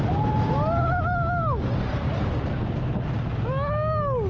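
Roller coaster riders screaming: two long yells that rise and fall in pitch, the second near the end, over a steady low rush of wind on the microphone as the ride moves.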